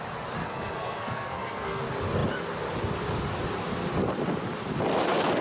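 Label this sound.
wind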